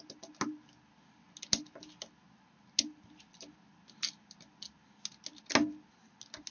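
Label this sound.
toy bricks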